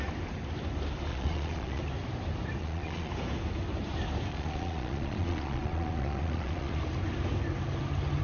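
Steady low engine rumble at idle, with wind noise on the microphone; a steady low hum comes in about seven seconds in.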